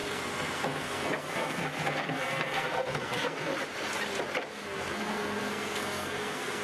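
Hidromek backhoe loader's diesel engine running steadily under load as its bucket digs a trench, with a steady tone over the engine and irregular knocks and scrapes of the bucket in soil and stones, mostly in the first half.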